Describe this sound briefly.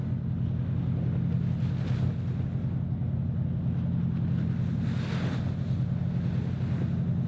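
Steady low drone of a boat engine running at sea. Waves wash and splash against the hull, with a few louder splashes or gusts, and wind noise buffets the microphone.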